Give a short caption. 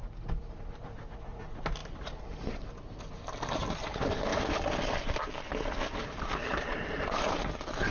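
Plastic shrink-wrap being torn open and peeled off a card storage binder.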